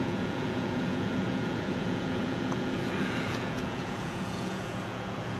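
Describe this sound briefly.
A CEM Discover-S microwave digestion system with its Explorer 48 autosampler running, giving a steady hum with several steady tones.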